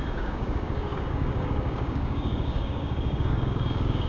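Bajaj Dominar 400's single-cylinder engine running steadily as the bike is ridden.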